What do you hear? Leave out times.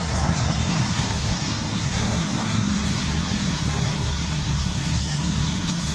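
Steady outdoor background noise: a low rumble with an even hiss over it, and no distinct calls or knocks.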